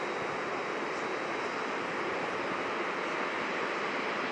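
Steady rushing noise of a train approaching from the distance along the track, with a faint high whine over it.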